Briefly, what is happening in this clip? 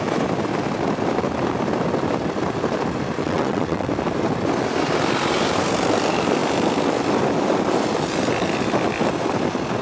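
Enduro motorcycle riding at steady cruising speed on tarmac: the engine's drone mixed with wind rushing past the microphone.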